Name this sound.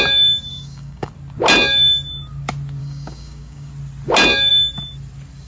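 sword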